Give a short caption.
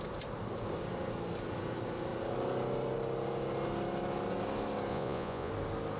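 Cabin sound of a 2010 Ford Flex's twin-turbo 3.5-litre EcoBoost V6 pulling out of a turn.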